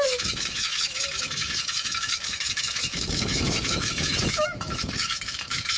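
Eight-week-old cane corso puppies giving a few short, high whines over a steady hiss and low rumble.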